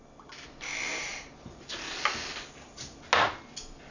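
Thick juice pouring from a pitcher into small glass jars, with a run of short glass clinks and a sharper knock about three and a half seconds in.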